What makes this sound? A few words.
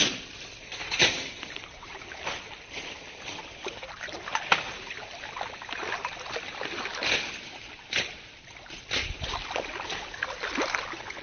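water splashing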